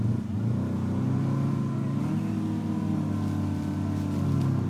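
Off-road 4x4's engine running under load, its note climbing about a second in and again around two seconds in, holding high, then dropping just before the end.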